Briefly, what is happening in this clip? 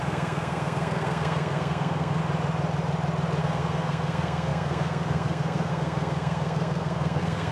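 Narrowboat's diesel engine running steadily at low revs.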